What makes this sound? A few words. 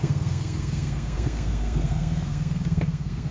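motorcycle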